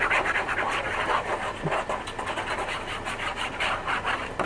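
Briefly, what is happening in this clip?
Tip of a plastic squeeze bottle of liquid glue scratching along the edges of a sheet of patterned paper as glue is run around it: a quick, steady run of small scratches.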